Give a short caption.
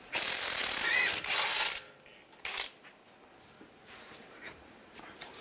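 Ratchet with a 21 mm socket backing out the two brake caliper bracket bolts.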